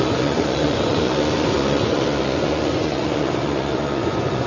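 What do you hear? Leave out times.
Caterpillar 307D compact excavator's diesel engine idling steadily at an even pitch.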